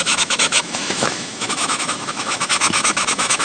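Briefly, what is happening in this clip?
Blue marker scribbling quickly back and forth on lined notebook paper, colouring in a letter.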